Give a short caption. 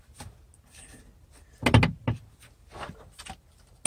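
Irregular knocks and clatters from a wooden post with a metal floor beam leveler on top being handled and set in place, with softer rustling between them.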